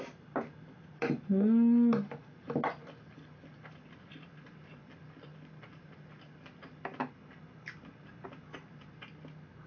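Eating sushi with metal chopsticks: chewing, and small clicks of the chopsticks against the sauce bowl and plate. There is a short hummed "mm" about one and a half seconds in, with a sharp click just after it.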